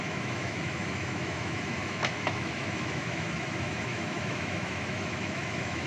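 Chicken wings in sweet soy-sauce gravy simmering in a wok over a gas stove: a steady rumbling bubble and hiss, with two light clicks about two seconds in.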